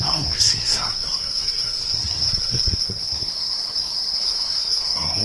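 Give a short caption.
A steady, high-pitched chorus of insects trilling continuously.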